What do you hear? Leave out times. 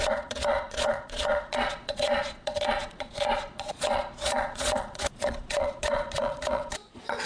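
Food sizzling in a frying pan with light regular utensil taps.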